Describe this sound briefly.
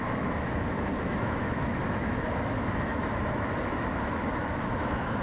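Tsukuba Express TX-2000 series electric train running at speed, heard from inside the front of the train.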